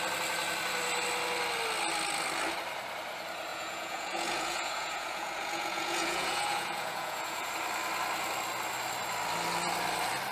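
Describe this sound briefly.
John Deere 8130 tractor's 9.0L six-cylinder turbo diesel engine running.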